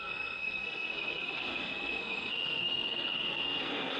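R160 subway train pulling out of the station and picking up speed: a high whine that steps up in pitch about halfway through, over a growing rumble of wheels on rail.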